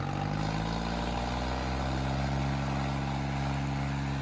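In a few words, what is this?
tractor engine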